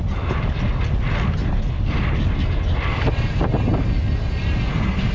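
Wind buffeting the camera microphone as a bicycle is ridden fast along a paved road in a wheelie, with steady tyre and road rumble and irregular clicks and rattles from the bike.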